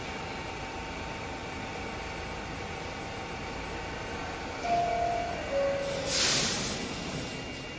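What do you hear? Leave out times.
IRT subway train (R62 cars) braking into the station with wheels squealing.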